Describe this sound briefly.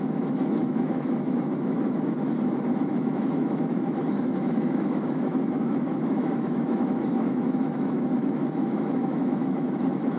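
Steady cabin noise of a jet airliner at cruise altitude: an even rush of engines and airflow, with a faint constant hum above it.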